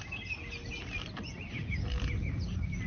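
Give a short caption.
Stainless hose clamps being tightened by hand on the barb fitting of a submersible well pump.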